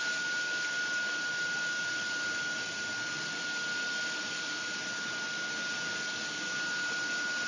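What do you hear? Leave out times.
Hand hammer forging hot lawnmower-blade steel on an anvil.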